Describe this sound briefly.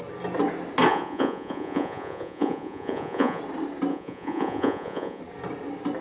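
Glass and stainless-steel pot lids spinning and wobbling on their rims on a wooden tabletop, a continuous rolling rattle with occasional sharp clinks.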